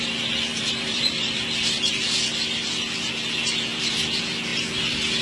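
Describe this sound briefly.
A flock of exhibition budgerigars chattering continuously, many overlapping chirps and squawks, over a steady low hum.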